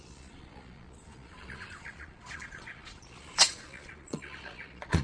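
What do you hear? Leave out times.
Kia Seltos tailgate being unlatched and lifted open.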